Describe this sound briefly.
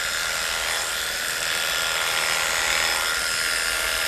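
Electric pet hair clippers running with a steady high hum while shearing a cat's coat.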